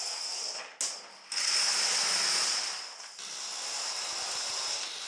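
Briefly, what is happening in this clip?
Plastic dominoes toppling in a long chain reaction.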